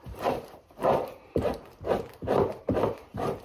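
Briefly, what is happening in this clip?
Two-handled fleshing knife scraped in repeated pushing strokes down a raccoon hide stretched over a PVC fleshing beam, stripping fat and membrane from the skin.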